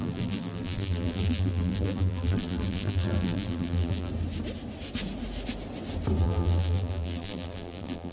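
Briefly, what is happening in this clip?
Underwater ambience.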